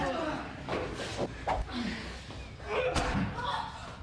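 Scuffle: several thuds and slams of blows and bodies, with short shouts and grunts between them.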